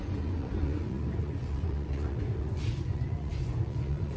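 Steady low rumble of street traffic, with motorbikes passing close by.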